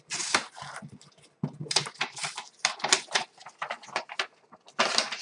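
Cardboard shipping box flaps being folded open and a sheet of paper being handled: irregular rustling and scraping, with a longer rustle near the end.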